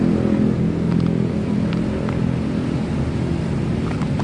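A motor vehicle engine running nearby: a steady low hum that eases off slightly after the first second, with a few faint small clicks over it.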